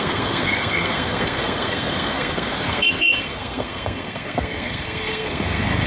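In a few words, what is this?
car horn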